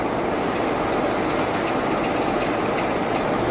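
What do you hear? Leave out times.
Steady rumble of a heritage diesel-hauled passenger train, heard from an open carriage window, with faint clicks of wheels over the rail.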